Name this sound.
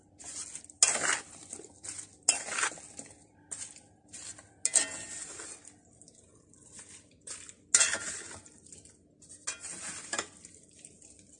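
spatula stirring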